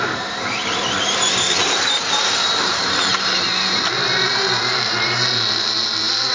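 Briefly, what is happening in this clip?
Radio-controlled car motor whining at speed.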